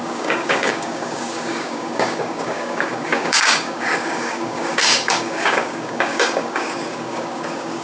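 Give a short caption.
Plastic clicks and rattles from a LEGO Ideas 21327 Typewriter as a sheet of paper is fed into the platen and the platen knob is turned.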